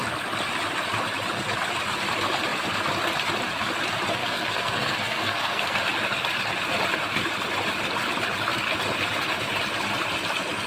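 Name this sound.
stream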